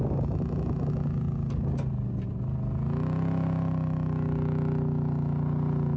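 A 4WD's engine working hard as it tows a boat trailer up soft beach sand. The revs climb about two and a half seconds in, hold high and steady, then drop away suddenly near the end.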